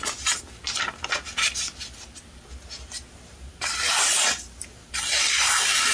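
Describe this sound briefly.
Gyuto chef's knife blade slicing through paper, testing the edge.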